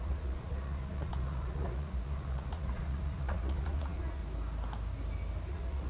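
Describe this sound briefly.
Computer mouse clicking: about a dozen short, sharp clicks, several in quick pairs, over a steady low hum.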